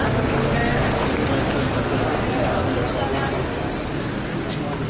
steps on the pavement, a losse metall plate and the church evening bells in the distance
soundmap d - social ambiences and topographic field recordings